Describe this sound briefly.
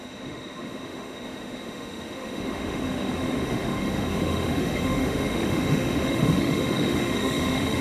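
A passenger train approaching on the rails, its rumble growing steadily louder, with a steady high-pitched whine over it.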